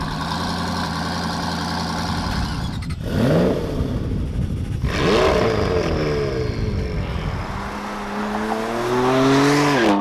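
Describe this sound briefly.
Supercar engines revving and accelerating hard in a string of separate clips, including an Aston Martin Vantage S and an SSC Ultimate Aero.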